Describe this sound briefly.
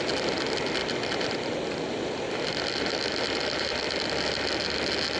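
Buell 1125R's V-twin running at steady road speed, with wind and road rush on the microphone of the moving bike.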